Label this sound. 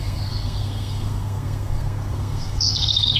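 bird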